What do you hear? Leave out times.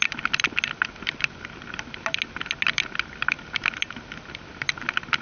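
Steady rain with drops striking a hard surface close to the microphone.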